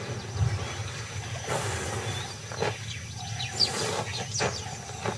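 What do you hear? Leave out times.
Nile crocodile digging a nest in dry earth: irregular scratchy scrapes of claws and loose soil, with birds chirping in the background.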